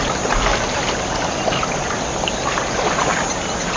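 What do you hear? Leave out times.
African elephants splashing and wading in a shallow waterhole, heard at a distance as faint, irregular water sounds, with a thin steady high tone behind.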